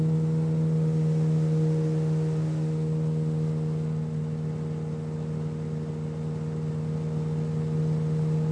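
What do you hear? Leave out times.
Motorboat engine running at a steady speed: an even, low drone that swells and eases slightly in loudness.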